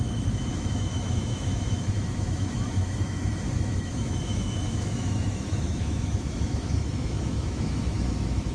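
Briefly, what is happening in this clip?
Cabin noise of an MD-88 landing, its rear-mounted Pratt & Whitney JT8D engines heard from inside: a loud steady rumble with a high whine that falls away as thrust comes off.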